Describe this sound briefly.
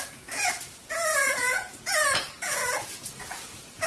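French bulldog puppy giving a string of short, high whimpers and whines while wrestling a plush toy.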